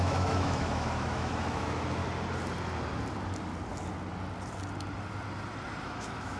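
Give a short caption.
Street traffic.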